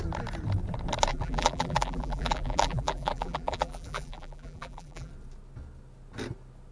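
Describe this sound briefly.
Car driving on a rough dirt road, heard from inside the cabin: a low road rumble with many quick rattles and knocks from the bumps.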